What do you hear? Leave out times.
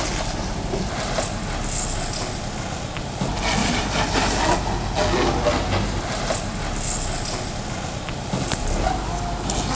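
Indistinct voices of people talking at a distance, over a steady noisy outdoor background.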